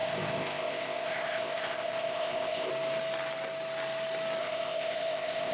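Vacuum cleaner running with a steady high whine over a lower hum, sucking foil confetti off a tabletop, with a few small ticks as pieces are drawn into the nozzle.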